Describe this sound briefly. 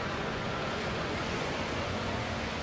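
Pitts aerobatic biplane's engine droning in the distance.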